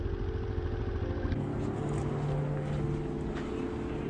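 Motorcycle engine running at low speed, a low pulsing rumble, as the bike rolls in slowly. About one and a half seconds in it cuts to a steady low hum with background hiss.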